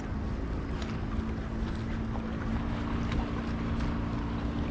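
A boat motor running with a steady, even hum, over a low rumble of wind on the microphone.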